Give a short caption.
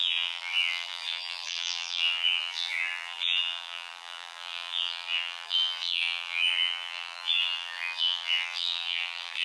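A dense chorus of many small birds chirping, short calls overlapping one another without a break.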